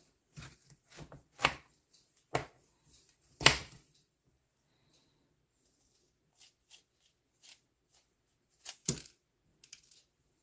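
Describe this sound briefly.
Small kitchen knife cutting up a green bell pepper on a plastic cutting board: sharp knife clicks on the board and short crisp cuts through the pepper, coming irregularly with pauses between.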